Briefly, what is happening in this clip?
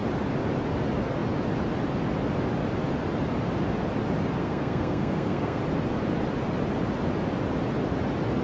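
Steady white-noise sleep sound: an even, deep hiss weighted toward the low and middle range, with no changes, drops or separate sounds.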